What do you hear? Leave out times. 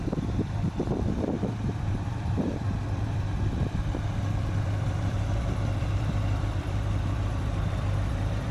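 1986 GMC Jimmy's 350 V8 running steadily at low speed as the truck rolls off.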